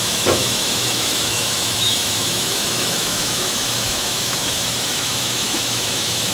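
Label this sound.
rolling pin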